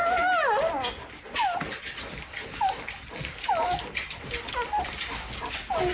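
Newborn Golden Retriever puppies crying: a longer wavering whine in the first second, then short, high, falling squeaks about once a second.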